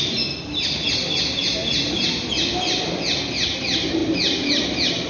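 Birds calling: a rapid, even run of high chirps, several overlapping, each falling in pitch, starting just after the beginning and going on throughout. A short low thump comes near the end.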